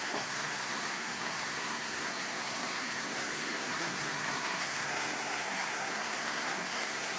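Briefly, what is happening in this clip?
Water running down a waterfall of many thin streams over moss-covered rock terraces.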